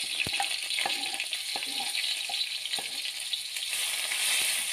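Ground soto spice paste with shallots and garlic sizzling in hot oil in a wok, with a metal spatula scraping and tapping against the plate and wok several times. The sizzle cuts off suddenly near the end.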